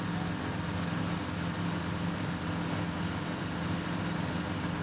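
Hiperlight ultralight biplane's small engine and propeller running steadily in flight, an even drone that holds the same pitch.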